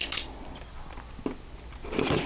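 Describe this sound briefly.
Packaging of a boxed lipstick-making kit being opened by hand: short clusters of sharp crinkling, tearing and clicking.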